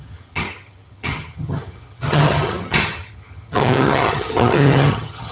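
Irregular bursts of rustling and handling noise from paper towels being crumpled and things being moved about on and under the table. The bursts are short at first and run longer and louder in the second half.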